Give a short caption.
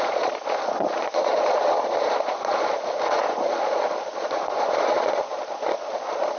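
Experimental soundscape: a dense crackling noise with scattered sharp clicks under a steady, very high-pitched whine.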